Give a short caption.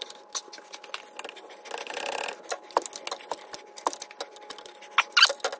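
Ratchet straps being cranked to draw the Pinzgauer's split axle half back onto the differential housing: irregular small clicks and scrapes from the ratchets and metal parts, with a faint steady hum underneath.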